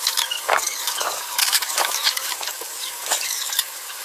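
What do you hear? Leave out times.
Irregular clicks and light knocks of a Konzert AV-502 amplifier's sheet-metal top cover being handled and fitted back onto the chassis.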